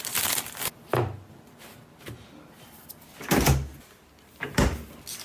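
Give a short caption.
Kitchen handling noises.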